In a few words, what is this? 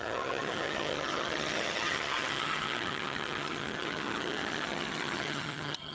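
street noise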